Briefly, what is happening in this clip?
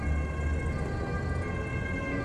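Two-tone sirens of Dutch police vehicles, switching between a high and a low note, with more than one siren sounding at once out of step. They grow louder as the vehicles approach.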